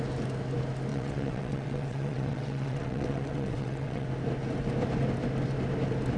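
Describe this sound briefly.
Steady in-car hum from a running car: a constant low engine drone with a faint even hiss behind it.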